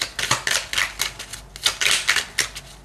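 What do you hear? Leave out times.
Oracle cards being shuffled and handled by hand: rapid clicking and riffling rustles in several short bursts.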